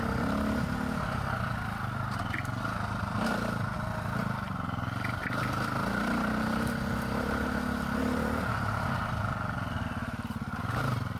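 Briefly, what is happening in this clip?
Dirt bike engine running as the bike is ridden along a trail, the revs rising and falling with the throttle.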